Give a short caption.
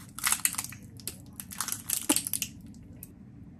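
Plastic squeeze tubes of ginger and garlic paste crinkling and crackling as they are handled and squeezed out, in bursts with a few sharp clicks.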